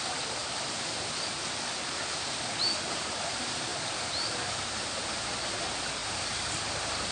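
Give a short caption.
Steady hiss of running water.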